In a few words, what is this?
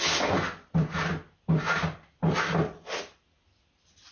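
hand saw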